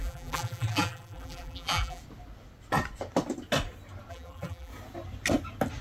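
Irregular sharp taps and clicks in a small room, about a dozen short knocks spaced unevenly, with a quick cluster near the end.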